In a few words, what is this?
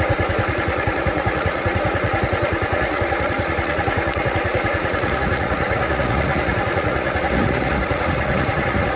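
vehicle engine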